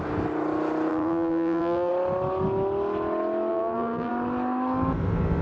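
Lamborghini Huracán LP580's V10 engine accelerating hard, its pitch rising steadily for about five seconds as it pulls through a gear. Shortly before the end the sound switches abruptly to a lower, steadier engine note heard inside the cabin.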